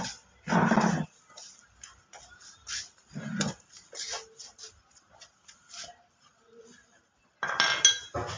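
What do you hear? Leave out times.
Metal parts of a Mitsubishi L300 gear-shifter linkage clinking and tapping as they are handled and fitted by hand.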